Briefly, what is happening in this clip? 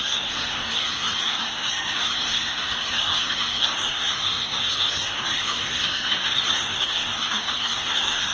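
A large flock of small dark birds calling all at once.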